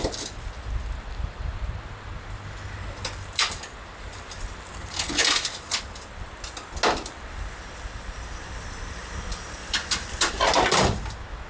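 About five separate knocks or thumps, spread a few seconds apart, over a low steady rumble.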